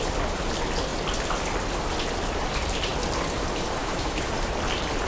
Court-St.-Étienne, Belgique - A rainy day
A morning rain, near a farm called "ferme de Sart". Early in this morning, all is quiet.
Court-St.-Étienne, Belgium, 8 January 2015